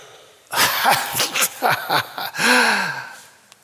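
A man laughing breathily on stage: a string of airy, huffing exhalations that ends in a short voiced sigh about three seconds in.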